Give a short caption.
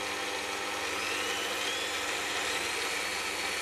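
Bosch benchtop drill press running, its Forstner bit boring into a block of Tasmanian oak: a steady motor whine with the hiss of chips being cut.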